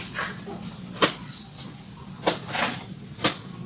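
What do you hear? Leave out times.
Steady high-pitched trilling of insects.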